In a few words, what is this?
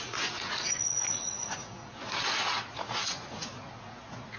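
leaf rustling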